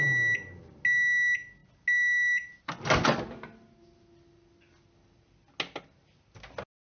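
Microwave oven finishing its cycle: the running hum winds down, then three high end-of-cycle beeps, each about half a second long and a second apart, followed by the loud clunk of the door latch popping open. Two small clicks follow near the end.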